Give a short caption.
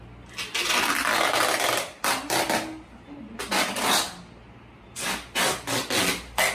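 Duct tape being pulled off the roll and wrapped around a person, in many short pulls and a few longer ones.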